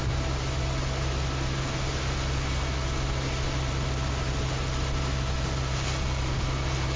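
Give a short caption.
Motorboat engine running at a steady, unchanging pitch, with water rushing past the hull.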